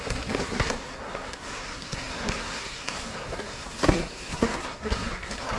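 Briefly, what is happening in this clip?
Mountain bike being ridden over a rough trail: irregular rattling and clunking of the bike over a steady low rumble.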